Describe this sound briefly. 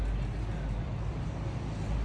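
Road traffic close by: a steady car-engine rumble.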